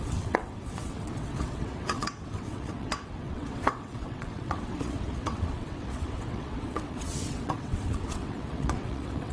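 Hands kneading a stiff wheat-flour dough in a stainless steel plate: a soft pressing and rubbing, with short sharp metallic clicks about once a second as the dough and hands knock against the plate.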